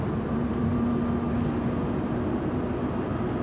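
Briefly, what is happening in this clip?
Cabin noise of a MAN Lion's Classic city bus on the move: its CNG MAN E2876 LUH03 straight-six engine and ZF Ecomat 6HP504C automatic gearbox running under way, with whining tones that shift to new pitches several times, plus road rumble and a few knocks.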